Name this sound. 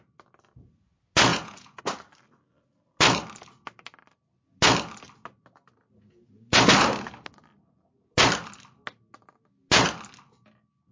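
pistol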